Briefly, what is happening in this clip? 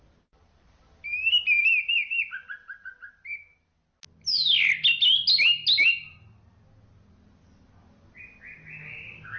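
Orange-headed thrush singing.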